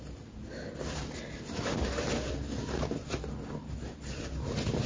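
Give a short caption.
Cotton pillowcase fabric rustling and crumpling faintly in the hands, with small irregular scuffs, as it is turned right side out.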